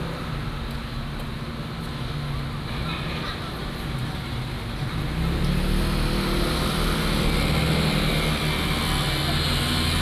陳氏宗祠, Jincheng Township - In front of the traditional architecture
In the street, In front of the traditional architecture, Traffic Sound